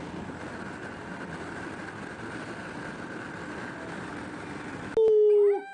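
Steady rush of wind and road noise through the open window of a moving car. About four and a half seconds in it cuts to a dog howling loudly, holding one note and then rising and falling in pitch.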